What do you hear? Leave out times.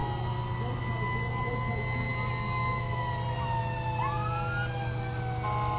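Fire engine sirens wailing, several pitches rising and falling over one another as the trucks pass.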